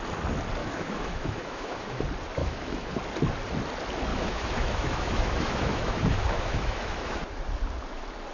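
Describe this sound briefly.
Water rushing and splashing around a kayak moving down a river.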